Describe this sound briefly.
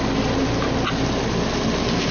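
Steady low mechanical hum of a running household machine.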